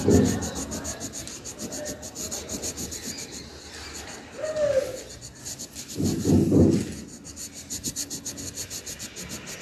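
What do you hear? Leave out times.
Graphite pencil scribbling rapidly back and forth on paper, shading in a solid area with quick repeated strokes.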